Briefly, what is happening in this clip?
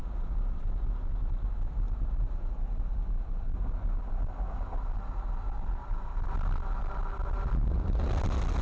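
Loud, steady low rumble of a car driving at road speed, heard from inside the car.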